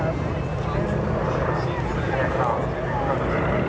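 Piston engines of two vintage aircraft, a Beech Staggerwing and a companion monoplane, droning steadily overhead as they fly past together, with voices talking over the engine sound.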